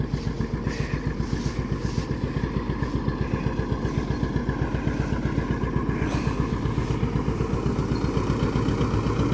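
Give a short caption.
John Deere 720's two-cylinder engine running under load as it pulls a hay rake, its exhaust beating out a rapid, even putting.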